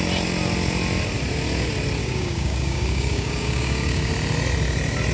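A small engine runs steadily in the background. Its pitch sags about two and a half seconds in and then climbs back up.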